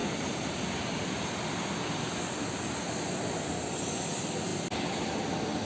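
A steady, deep rushing noise with no distinct events, and a faint click about four and a half seconds in.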